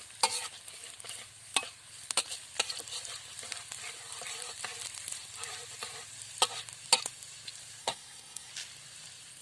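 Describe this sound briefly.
Food frying in hot oil in an aluminium wok, with a spatula scraping and clicking against the pan as it is stirred.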